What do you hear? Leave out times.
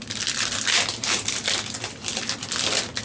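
Foil trading-card pack wrappers crinkling and tearing as packs are opened by hand, an irregular run of crackles with a few sharper rips.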